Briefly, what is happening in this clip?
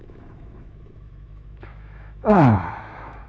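Motorcycle engine running at a low, steady speed on a gravel track.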